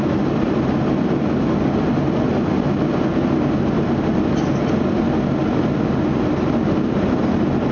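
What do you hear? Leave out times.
Steady cabin noise of a Boeing 737 in cruise flight: an even, low rush of engine and airflow noise that does not change.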